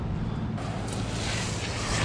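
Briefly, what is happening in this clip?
One sharp splash as a released red drum hits the sea. Under it runs the steady low hum of an idling outboard motor.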